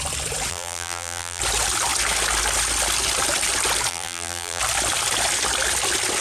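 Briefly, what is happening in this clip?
Water pouring from a stone spout into a filled enamel basin, splashing as hands wash in the stream. It runs steadily, its loudness shifting several times.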